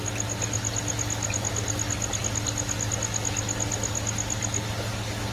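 Submersible pump in a plastic koi tub, running with a steady low hum while water bubbles and churns around its outlet pipes from heavy aeration.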